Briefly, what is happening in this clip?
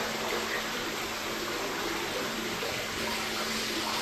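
Hot spring water pouring steadily from spouts into a soaking pool, splashing and churning the surface.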